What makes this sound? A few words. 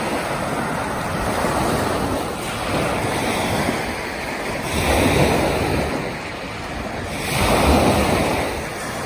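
sea waves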